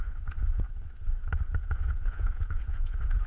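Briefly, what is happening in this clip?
Mountain bike descending loose gravel singletrack at speed: heavy wind buffeting on the camera microphone over a steady rattle and crunch of tyres and bike on the stones.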